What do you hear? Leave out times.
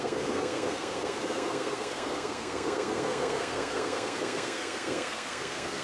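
Surf breaking on a sandy beach in waves that swell and fade.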